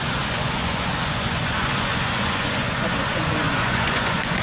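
A steady low rumble, like a running engine, with a high tone pulsing evenly throughout and a few sharp clicks near the end.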